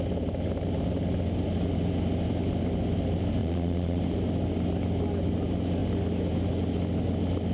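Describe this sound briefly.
Light helicopter's rotor and engine noise heard from inside the cabin, a loud steady drone.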